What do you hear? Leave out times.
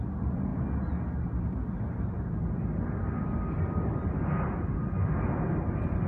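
Jet airliner passing overhead: a steady low rumble that grows gradually louder.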